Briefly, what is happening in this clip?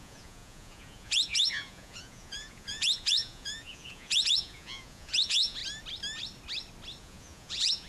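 Plum-headed parakeet calling.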